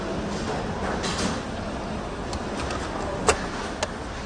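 Car assembly plant floor: steady factory noise, with a sharp click about three and a half seconds in and a smaller one half a second later.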